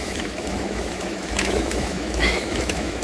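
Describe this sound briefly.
Bicycle rolling fast downhill on a paved road: a steady rush of wind and tyre noise, with scattered light ticks and rattles from the bike.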